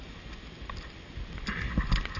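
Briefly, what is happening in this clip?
Footsteps of a person running across grass.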